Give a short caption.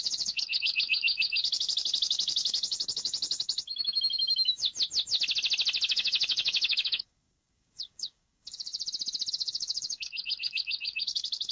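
Domestic canary singing long, rapid-fire trilled phrases of fast repeated notes, one roll running straight into the next.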